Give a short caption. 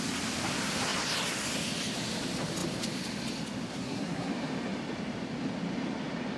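Triple-headed steam train of Victorian Railways locomotives D3 639, A2 986 and R761 approaching and passing, growing steadily louder.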